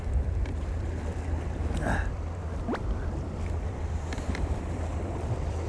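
Steady wash of sea waves against a rocky shore, with wind rumbling on the microphone. A short falling squeak about two and a half seconds in.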